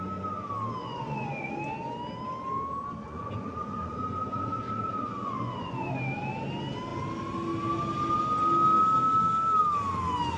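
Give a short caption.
Fire engine siren wailing.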